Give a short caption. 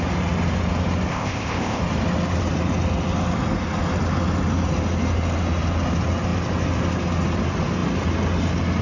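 Kubota DC-105X combine harvester running steadily while harvesting rice: a continuous, loud, low engine hum with no change in pace.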